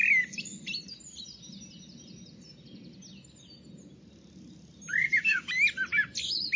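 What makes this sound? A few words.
songbird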